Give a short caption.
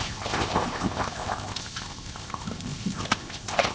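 Water sloshing and trickling as a Great Dane wades into a swimming pool.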